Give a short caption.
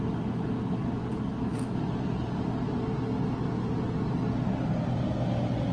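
Squid rings deep-frying in a saucepan of hot oil: a steady bubbling sizzle over a low steady hum, with a few faint clicks.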